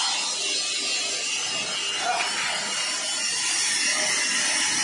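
Steady rushing background noise, with a short faint sound about two seconds in.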